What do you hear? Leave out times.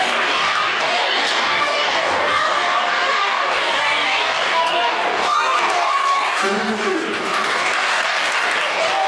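Basketball being dribbled on a hardwood gym floor under steady crowd chatter, echoing in the gymnasium.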